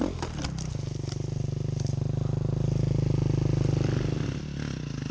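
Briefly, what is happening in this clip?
KTM enduro motorcycle engine pulling under load up a steep, rough dirt trail, its revs rising and falling with the throttle.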